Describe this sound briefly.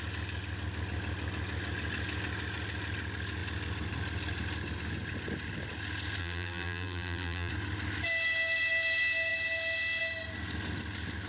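A pair of GE TE33AC diesel-electric locomotives with GEVO-12 engines running with a steady low drone as they haul a freight train slowly past.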